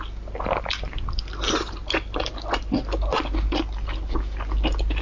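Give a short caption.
A person eating soup dumplings, close-miked: biting into the soft dumplings and chewing, with many short, irregular wet mouth clicks and smacks.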